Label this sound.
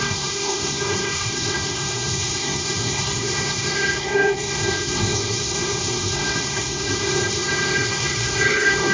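CNC router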